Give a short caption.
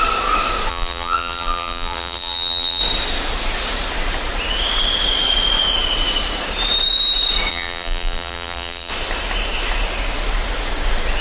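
Forest ambience of several birds calling over a steady high hiss.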